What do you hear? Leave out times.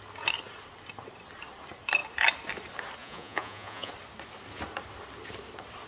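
A quiet, echoing church interior with scattered light clicks and small knocks.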